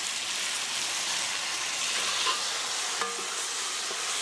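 Chilli fish sizzling in hot oil in a pan as it is stir-fried, with soy sauce just added to the fried fish pieces, onion and capsicum. There is a short clink about three seconds in.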